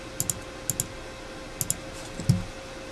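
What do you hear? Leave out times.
Computer mouse and keyboard clicks, a dozen or so sharp clicks, several in quick pairs like double-clicks, with a couple of dull knocks and a faint steady hum beneath.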